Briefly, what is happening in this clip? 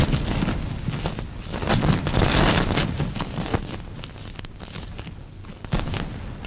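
A fresh banana leaf being torn by hand and crunched, several crisp rips with rustling between.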